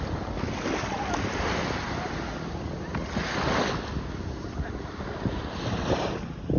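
Small waves washing up and drawing back over a sandy beach, swelling a few times a couple of seconds apart, with wind rumbling on the microphone.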